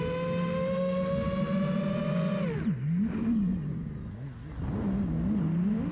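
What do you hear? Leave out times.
FPV quadcopter's brushless motors whining, the pitch rising and falling with the throttle.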